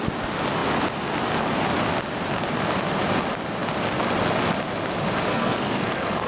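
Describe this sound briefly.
Floodwater rushing through and below the open spillway gates of a dam in spate: a steady, unbroken rush of turbulent water.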